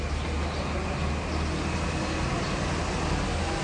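Steady outdoor ambience with a heavy low rumble.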